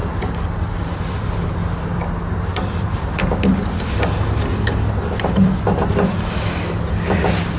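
Scattered small clicks and taps of hands working a pickup truck's taillight bulb and its plastic socket out of the holder, over a faint steady low hum. The clicks come mostly in the middle of the stretch, a few a second.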